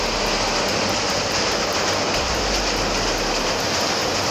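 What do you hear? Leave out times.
Bangladesh Railway InterCity passenger train crossing a steel girder bridge overhead: a loud, steady rumbling noise with no breaks.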